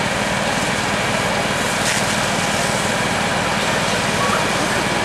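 A small engine running steadily, the fire pump feeding the charged hoses, with a constant hiss over it.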